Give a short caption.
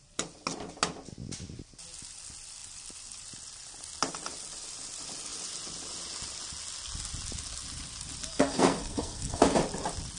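Onions, tomatoes and spices frying in an aluminium kadai: sizzling while a steel spoon stirs and scrapes them, with many quick taps of the spoon on the pan.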